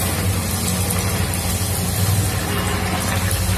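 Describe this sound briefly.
Layered pathir peni pastry deep-frying in oil in a steel kadai: a steady sizzling hiss over a low steady hum.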